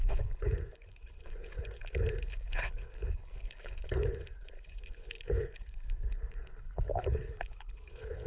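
Muffled underwater sound of water moving against the camera, with irregular low knocks and thuds and some crackle as the diver moves about.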